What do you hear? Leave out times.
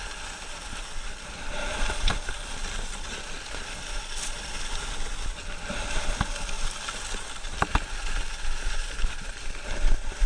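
Skis scraping and hissing over packed snow during a downhill run, with wind buffeting the microphone as a steady low rumble.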